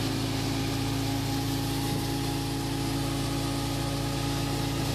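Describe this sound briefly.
Wheat thresher driven by a FIAT 640 tractor running steadily under load as straw is fed in. The tractor's diesel engine and the thresher's spinning drum make a steady mechanical drone with a dense hiss over it.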